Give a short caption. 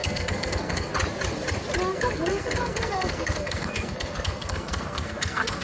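A vehicle engine running steadily with an irregular clattering noise, and faint voices in the background.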